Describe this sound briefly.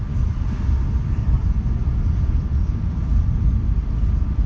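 Class 395 Javelin electric high-speed train running at speed, heard from inside the carriage as a steady low rumble with a faint constant high tone above it.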